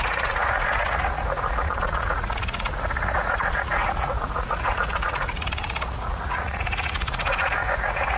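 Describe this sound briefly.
Swamp ambience.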